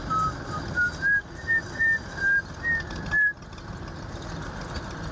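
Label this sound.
whistling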